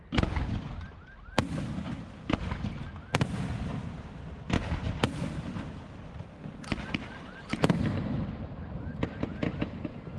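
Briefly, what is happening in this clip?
Aerial fireworks going off in a steady run of sharp bangs.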